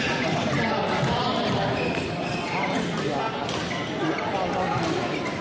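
Badminton rackets striking a shuttlecock in a rally: a series of sharp hits, over background chatter of voices echoing in a large indoor sports hall.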